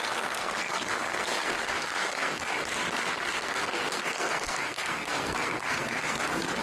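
Audience applauding, with the dense clapping easing off slightly toward the end.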